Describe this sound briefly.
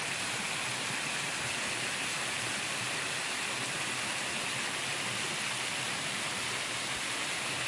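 Small waterfall spilling over layered rock ledges and splashing into a shallow pool: a steady rush of falling water.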